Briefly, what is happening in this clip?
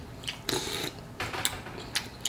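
A person eating a bowl of pho noodle soup.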